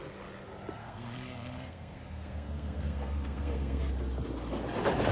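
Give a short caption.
Off-road rally vehicles driving over a rough, rocky dirt track.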